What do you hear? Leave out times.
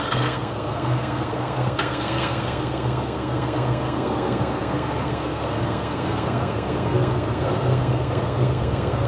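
Ginning plant machinery running with a steady low hum.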